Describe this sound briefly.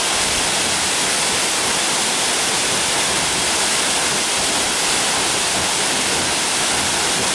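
Waterfall: water falling steadily over a rock face, an even, unbroken hiss.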